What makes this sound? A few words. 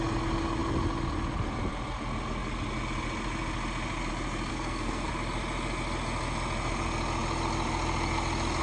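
tractor engine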